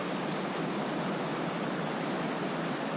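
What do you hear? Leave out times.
Truckee River water rushing over boulders in shallow rapids: a steady, even whitewater rush that holds at one level throughout.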